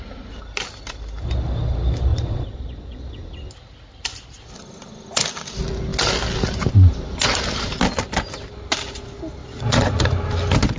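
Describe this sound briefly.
Oranges being picked by hand from a tree: leaves and branches rustling, with a series of sharp snaps and clicks.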